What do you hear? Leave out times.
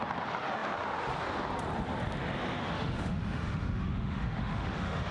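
Motor vehicles passing close by: a steady rush of tyre and engine noise that swells and fades as they go past.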